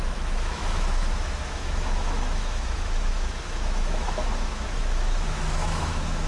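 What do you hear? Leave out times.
Low, steady rumble of a car's engine and traffic, heard from inside the car's cabin.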